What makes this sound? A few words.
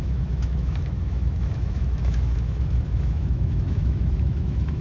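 airliner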